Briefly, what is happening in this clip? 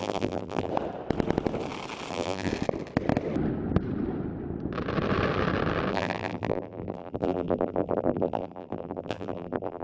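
New Year's fireworks going off in a dense run of bangs and crackles.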